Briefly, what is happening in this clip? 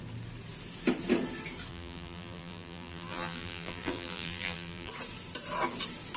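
Small shrimp and spice masala frying in oil in a metal wok, a steady sizzle.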